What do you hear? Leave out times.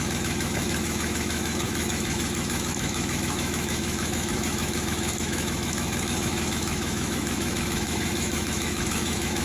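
Panther Ausf A tank's engine idling steadily at low revs, a constant deep mechanical running sound with no revving.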